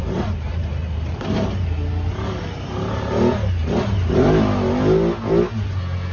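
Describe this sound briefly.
Honda side-by-side's engine under way on a rough dirt trail, its pitch rising and falling in repeated surges as the throttle is worked.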